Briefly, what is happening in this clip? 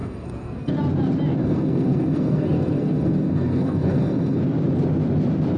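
San Francisco cable car running along its track: a loud, steady rumble from the moving car and its grip on the cable.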